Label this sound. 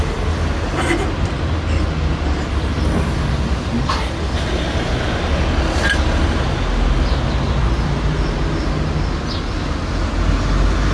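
traffic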